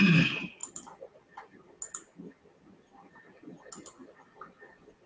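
Computer mouse double-clicks, four pairs spread a second or two apart, picked up by a laptop or webcam microphone as the slideshow is being started. A brief louder rustle comes about a third of half a second in.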